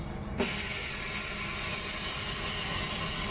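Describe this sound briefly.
OCA bubble remover's pressure chamber venting its compressed air.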